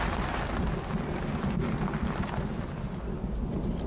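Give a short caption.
Car pulling up with its engine running low.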